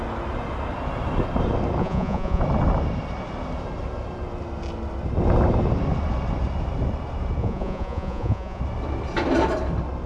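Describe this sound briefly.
Forklift engine running, its speed rising and falling as the forklift manoeuvres, with a few short knocks.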